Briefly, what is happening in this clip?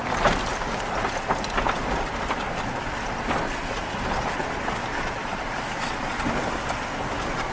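Jeep driving over a rough gravel trail, heard from inside the cab: steady engine and tyre noise, with loose rattling and sharp knocks from the body and suspension as it hits bumps, several jolts louder than the rest.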